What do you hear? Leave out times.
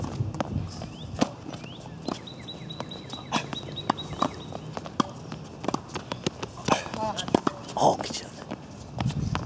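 Tennis rally on a hard court: racquets striking the ball back and forth, with repeated sharp pops and players' footsteps.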